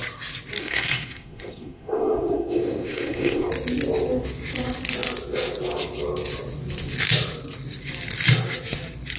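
Shears cutting through dry coconut husk: a dozen or so crisp, irregular snips with the fibres ripping as they part.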